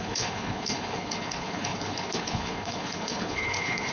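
Light, irregular clicks of typing, several a second, over a faint low hum; a thin steady high-pitched tone comes in near the end.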